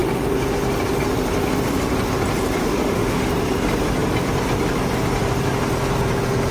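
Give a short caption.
Combine harvester running steadily at work: a continuous engine drone mixed with the whir and rattle of its threshing and cutting machinery.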